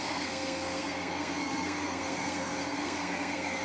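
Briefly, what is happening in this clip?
Komatsu PC200 hydraulic excavator's diesel engine running steadily under working load while the machine digs through refuse.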